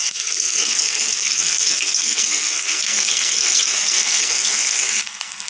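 Hot oil sizzling steadily as shaped potato nests deep-fry in a kadhai; it cuts off suddenly about five seconds in.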